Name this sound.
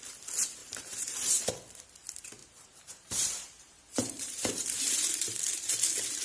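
plastic bag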